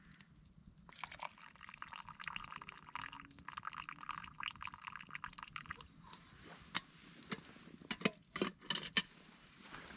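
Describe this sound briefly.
Freshly boiled water poured from a camping kettle into a mug for tea.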